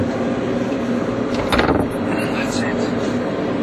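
Steady hum and hiss of the space station's cabin ventilation, with a brief sound about two seconds in.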